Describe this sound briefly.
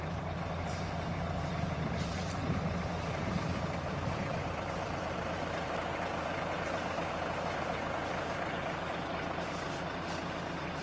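Fire trucks' engines idling steadily, a constant low engine hum.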